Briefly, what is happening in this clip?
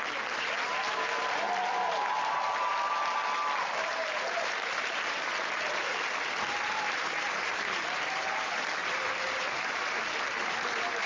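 Audience applauding steadily.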